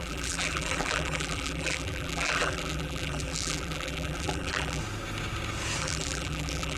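A blue Abyssinian kitten moving about inside a box: scattered faint scratches and rustles of its paws, with a louder rustling scuffle near the end as it springs off.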